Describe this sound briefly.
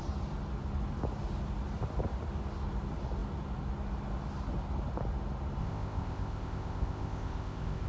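Steady road and wind noise inside a moving car with the windows open: a loud, even low rumble of wind buffeting and tyres, with a faint steady hum running through it.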